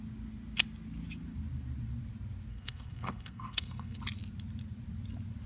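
Scattered small clicks and taps from fingers handling a tiny plastic toy piece and its cardboard box, the sharpest about a second in, over a low rumble of handling noise.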